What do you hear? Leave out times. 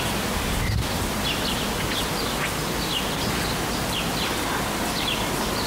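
Small birds chirping faintly and irregularly.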